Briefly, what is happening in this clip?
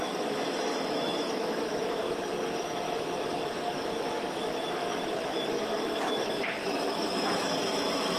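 Waterfall-spout faucet running in a steady stream into a vessel sink.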